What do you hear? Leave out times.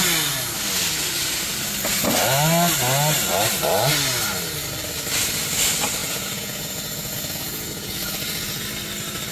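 A chainsaw high up in a tree, revved in about five short bursts that each rise and fall in pitch, dropping back to a low run between them.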